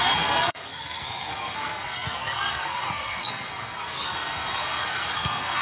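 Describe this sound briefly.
Indoor volleyball play in a large, echoing hall: sharp ball hits over a steady bed of crowd chatter and noise from neighbouring courts.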